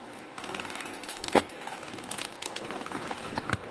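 Airsoft guns firing in the field: scattered sharp cracks and clicks, the loudest about one and a half seconds in.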